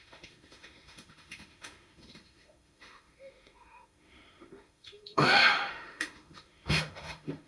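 A man gulping milk drink straight from a plastic bottle, with faint swallowing sounds, then a loud breathy gasp for air about five seconds in as he comes off the bottle, and a shorter puff of breath a second or so later.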